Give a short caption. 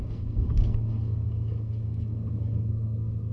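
A boat's engine idling with a steady low hum.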